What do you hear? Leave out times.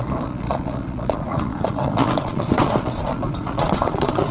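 Budgerigar pecking and nibbling with its beak.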